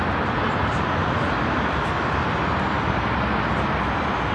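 Steady low hum of distant city traffic, an even rumble with no distinct events.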